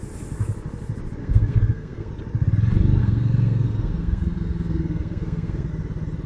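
Motorcycle engine running on the move, with a few low knocks and rattles in the first two seconds; about three seconds in the engine note picks up and then holds steady.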